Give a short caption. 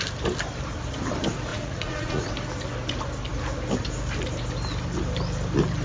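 Wild boar piglet eating banana from a hand, with many small chewing and smacking clicks.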